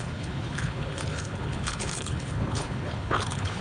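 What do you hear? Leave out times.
Fried grasshoppers crackling and crunching as they are snapped apart by hand and chewed: many brief, irregular crisp clicks over a steady low background hum.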